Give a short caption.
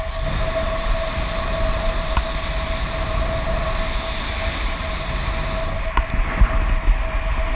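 Wind rushing and buffeting over an action camera's microphone in paragliding flight, a steady low rumble that swells and eases, with a steady thin high tone running through it.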